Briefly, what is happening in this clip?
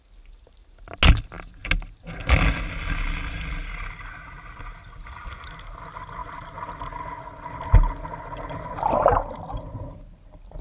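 Muffled underwater sound heard through a diving camera's housing: water movement and gurgling with scattered sharp knocks and clicks.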